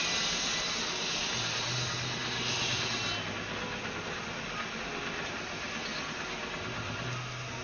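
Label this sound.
hiss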